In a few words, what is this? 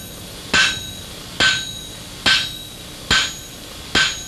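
hammer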